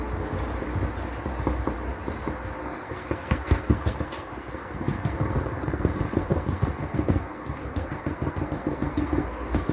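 Silicone tea-light moulds full of wet casting plaster being tapped and jiggled on a glass tabletop: a run of quick, light knocks. The tapping agitates the plaster to bring trapped air bubbles to the surface.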